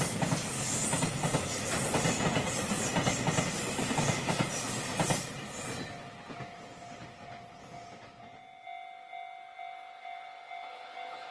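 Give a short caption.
A Japanese freight train passing at high speed, its wagon wheels clattering rapidly over the rail joints.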